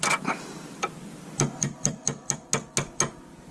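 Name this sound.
hammer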